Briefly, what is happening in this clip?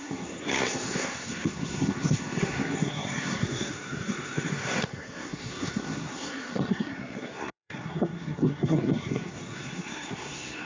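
Synergy N5 radio-controlled helicopter's YS 56 nitro engine with a Hatori tuned pipe, running in flight along with its rotor, its pitch wavering up and down as the helicopter manoeuvres.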